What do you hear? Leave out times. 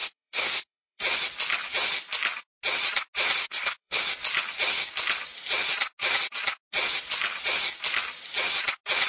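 Harsh hissing noise, strongest high up, that cuts in and out abruptly many times, with short gaps of dead silence between the bursts.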